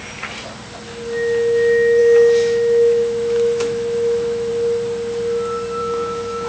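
A steady pure tone that swells in about a second in and is then held, with fainter higher pure tones briefly entering and fading above it.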